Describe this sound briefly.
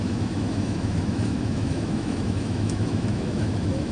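Cabin noise of an Airbus A380 landing, heard from inside the cabin: a steady low rumble from the engines and airflow.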